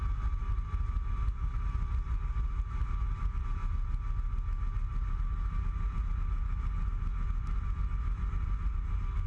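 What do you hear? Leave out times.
Cobra-style roadster's engine running with a steady low rumble, heard from the open cockpit.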